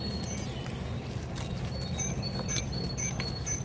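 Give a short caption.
Birds chirping with short, high, repeated calls over a steady low hum.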